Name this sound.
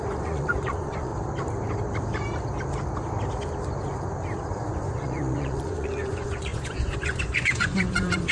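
chicken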